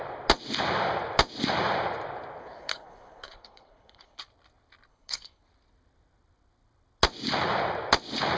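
Glock 19 9mm pistol shots: three loud shots about a second apart, then several fainter sharp clicks, then three more shots near the end. Each shot has a long echo fading after it.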